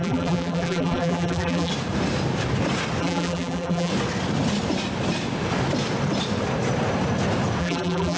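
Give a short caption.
Freight train wagons rolling past: a steady rumble of steel wheels on rail with a running clickety-clack of wheels over rail joints.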